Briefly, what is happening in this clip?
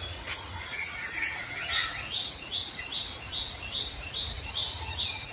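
Outdoor nature ambience: a steady high insect buzz.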